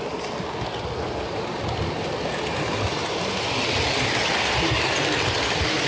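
HO-scale model train running on its track: a steady rolling whir of wheels and motor that swells louder about halfway through and stays up until near the end.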